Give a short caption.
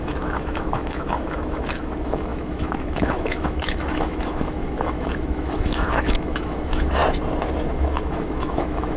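Close-up chewing and biting of a fried samosa: a steady run of crisp crunches and wet mouth clicks, with no pause.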